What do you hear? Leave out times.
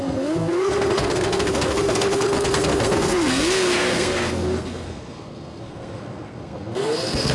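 Drag-racing cars at a dragstrip.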